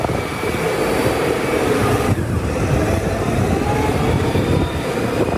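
Caterpillar 990 wheel loader's diesel engine running loud and steady, with a faint high whine over it.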